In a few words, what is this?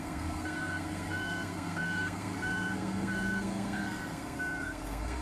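wheel loader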